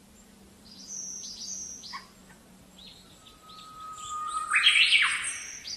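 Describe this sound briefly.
Birds calling in woodland.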